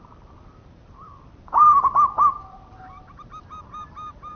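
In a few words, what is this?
zebra dove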